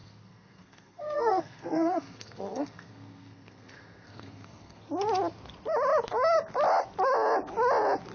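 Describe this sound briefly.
Cheagle (Chihuahua–beagle cross) puppy whimpering and yelping.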